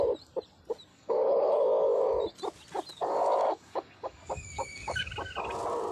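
Broody country hen on her nest of hatching eggs giving several long, harsh growls. Newly hatched chicks peep thinly in between.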